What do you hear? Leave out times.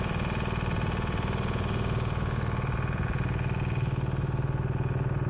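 A motor boat's engine running steadily and loudly.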